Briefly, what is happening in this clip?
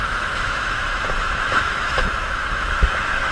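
River whitewater rushing steadily past an inflatable raft.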